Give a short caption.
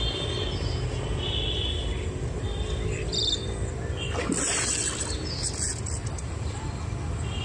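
Rural outdoor ambience.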